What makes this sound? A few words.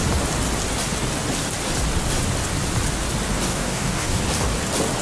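thunderstorm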